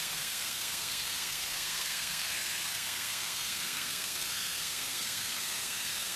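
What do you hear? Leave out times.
Hemp-lime projection machine's spray nozzle hissing steadily as compressed air blows the hemp and lime mix onto the ceiling. The hiss cuts in abruptly just after a moment of silence and holds even throughout.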